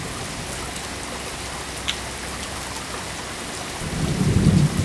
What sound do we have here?
Sound effects > Natural elements and explosions
Sounds of rain running off a roof with distant thunder.
Thunder, Rain, Runoff